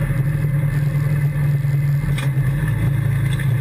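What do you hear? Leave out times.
An 1100 cc V-twin engine swapped into a stripped race car.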